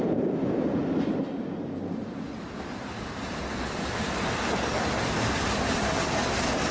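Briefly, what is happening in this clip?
A steam train passes close beneath, rumbling.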